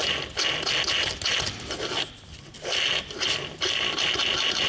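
Peugeot Speedfight 2 scooter crankshaft main ball bearing being turned and wiggled by hand, a dry scraping rustle, first in short uneven strokes and then as a steadier hiss from about three seconds in. The bearing has a slight play in it.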